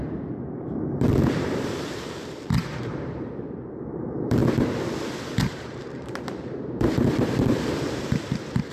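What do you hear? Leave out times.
A 309-shot consumer firework cake firing volley after volley of aerial shots. Each volley is a rapid string of several sharp bangs.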